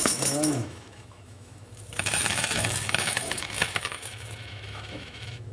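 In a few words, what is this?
plastic bag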